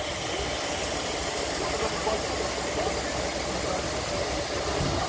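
Steam hissing steadily from standing narrow-gauge steam locomotive 609.76, over a steady low rumble.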